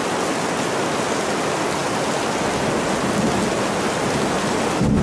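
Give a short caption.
Steady rain falling in a forest.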